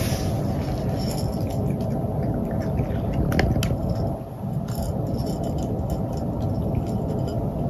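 A cat crunching dry kibble from a small dish: a run of short, crisp crunches over a steady low hum from a fan heater.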